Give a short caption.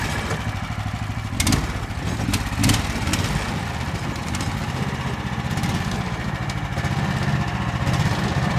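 Small engine of a Snowdog tracked sled running steadily, with a few sharp knocks and clatters over it.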